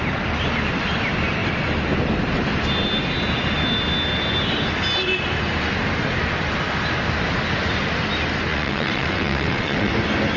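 Steady rushing background noise of the kind distant road traffic makes, with a brief high thin tone about two and a half to four and a half seconds in.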